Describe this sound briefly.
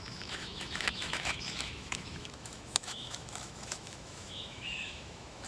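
Knife blade slicing and crunching through pineapple rind in short, irregular cuts as the fruit is peeled. Birds chirp over it again and again.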